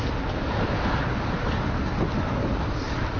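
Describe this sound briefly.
Steady wind rush on the microphone of a bike-mounted action camera riding a mountain bike at speed on asphalt, with tyre rumble underneath.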